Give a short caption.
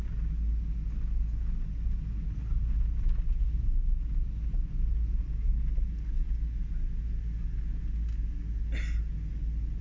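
Steady low rumble inside the cabin of a Boeing 777 taxiing onto the runway: engines and wheels heard through the fuselage.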